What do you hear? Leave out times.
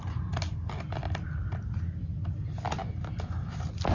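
Pages of a picture book being turned and handled: soft, scattered paper rustles and light ticks.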